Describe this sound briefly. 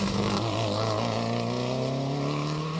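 Rally car engines working hard on a special stage, the revs rising and falling again and again through gear changes as one car passes and fades.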